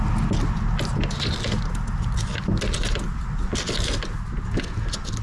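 Irregular clicking and scraping as a step drill bit, held in an unplugged corded drill, is turned by hand against plastic, shaving material away to enlarge a hole.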